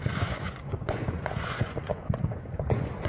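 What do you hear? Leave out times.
Fireworks going off.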